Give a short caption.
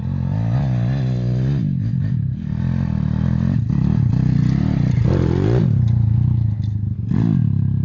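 Stomp Racing 140cc YX pitbike's single-cylinder four-stroke engine revving up and down as it is ridden hard off-road, pitch rising and falling with the throttle.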